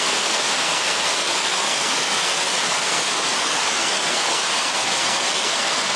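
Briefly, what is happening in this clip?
Waterfall pouring down a rock face into a plunge pool: a steady rush of falling water.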